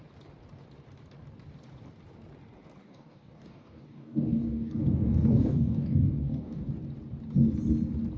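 Heavy rain falling steadily, then about four seconds in a loud low rumble of thunder breaks in suddenly and rolls on, swelling again near the end.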